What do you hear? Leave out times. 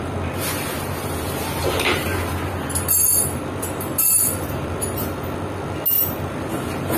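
Several separate clinks and knocks of hard objects being picked up and set down.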